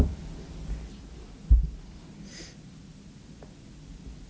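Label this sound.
thumps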